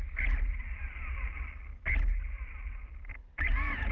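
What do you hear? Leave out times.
Onboard sound of a Losi XXX-SCT short-course RC truck driving on wet, slushy pavement: the electric motor and gears whine, rising and falling with the throttle, over a low rumble of tyres and body noise, with scattered clicks and knocks from bumps.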